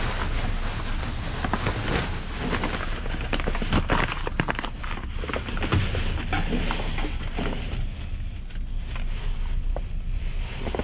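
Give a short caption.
Thin plastic trash bags crinkling and rustling, with cardboard boxes scraping, as they are handled: an irregular crackle with sharper snaps now and then.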